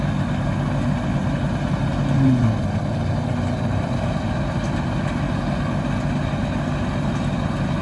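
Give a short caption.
Dronningborg D2600 combine harvester with its V8 engine running steadily under load while harvesting.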